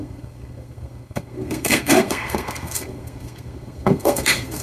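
Scissors snipping through plastic shrink-wrap on a cardboard box, then the plastic crinkling and crackling as it is pulled open, loudest near the end.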